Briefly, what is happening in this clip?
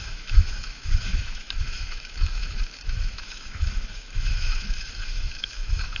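Boots descending loose scree: a steady crunching and sliding of small stones underfoot, with quick, irregular low thuds of the footfalls.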